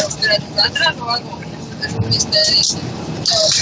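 Cabin noise inside a moving coach bus: a steady low rumble from the engine and road, with faint voices in the background.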